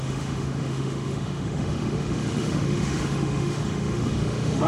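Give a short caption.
A vehicle's engine humming steadily as it drives slowly through a flooded street, with the wash and hiss of its tyres in the standing water.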